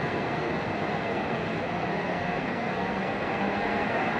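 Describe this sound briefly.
E7 series Shinkansen train pulling out past the platform, giving a steady whirring rush of motors and running gear.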